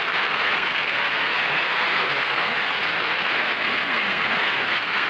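Studio audience applauding steadily, with a few faint voices underneath.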